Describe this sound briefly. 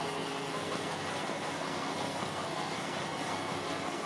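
Diesel engine of a 2007 Mack CV713 winch truck idling steadily.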